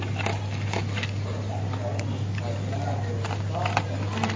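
Kittens eating from a clear plastic tub: irregular small clicks and crunches of chewing, over a steady low hum.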